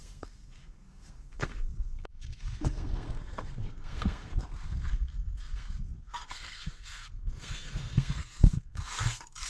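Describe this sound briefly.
A trowel scraping and knocking against a metal basin as cement mortar is scooped and worked, in irregular strokes.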